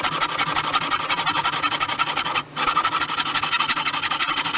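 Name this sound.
hand tool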